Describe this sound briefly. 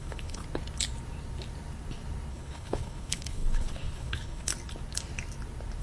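A child chewing candy, with faint, irregular crunchy clicks from the mouth.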